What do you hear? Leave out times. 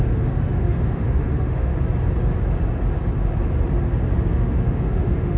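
Steady road and engine noise of a car driving along a highway, heard from the car.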